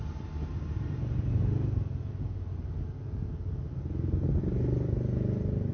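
Low rumble of passing motor vehicles, swelling about a second in and again, louder, near the end.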